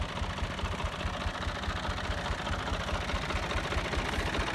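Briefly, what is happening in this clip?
Al-Ghazi tractor's diesel engine running steadily with a fast, even low pulse, growing slowly louder as it comes closer.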